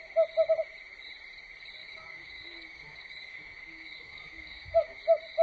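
Night ambience: an owl hooting in two short runs of quick hoots, one right at the start and another about four and a half seconds in, over a steady high-pitched drone of crickets.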